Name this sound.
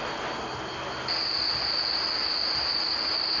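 cricket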